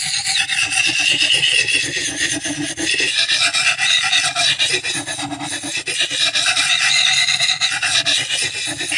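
Steel knife edge scraping back and forth over the unglazed ceramic foot ring on the bottom of a coffee mug, a continuous rasping that swells and fades with each stroke. The ceramic is grinding steel off the edge and sharpening it.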